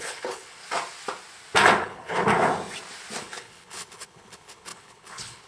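Irregular knocks and scuffs on wood, loudest about two seconds in, from someone climbing a wooden ladder up through a floor hatch onto barn-loft floorboards. One more knock comes near the end.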